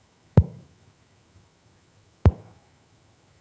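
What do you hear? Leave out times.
Sharp clicks and knocks from handling things at a lectern.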